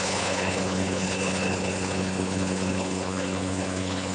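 Pilatus PC-6 Porter's turboprop engine running at low power as the aircraft taxis past: a steady, loud propeller drone with a thin high turbine whine over it.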